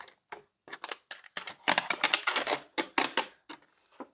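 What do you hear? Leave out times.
A new computer mouse's retail packaging being opened by hand: a series of sharp snaps and clicks in clusters, with a denser stretch of crackling and scraping later on.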